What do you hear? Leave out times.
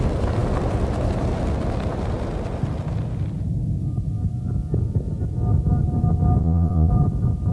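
Ambient documentary soundtrack.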